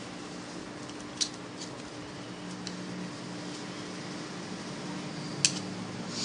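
A few light clicks of plastic spectacle frames being handled as a yellow clip-on night-driving lens is taken off the frame, the sharpest one near the end. A steady low hum from a fan or air conditioner runs underneath.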